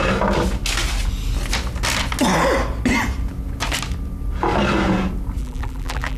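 A man breathing heavily in several strained, shaky breaths, three of them with a groan in the voice, as in quiet sobbing.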